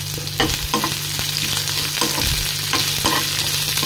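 Sliced onions and green capsicum sizzling in hot oil in a nonstick kadai, with a steel spatula scraping and knocking against the pan a few times as they are stir-fried to brown.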